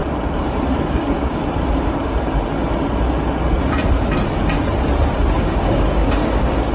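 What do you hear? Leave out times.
Steady low rumble and hiss of background noise.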